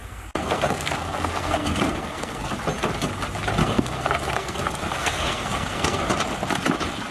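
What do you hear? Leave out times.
A heavy diesel machine runs steadily with a low hum.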